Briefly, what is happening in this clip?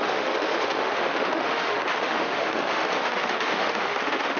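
Wind rushing over the microphone of a paraglider in flight: a loud, steady rush of airflow noise.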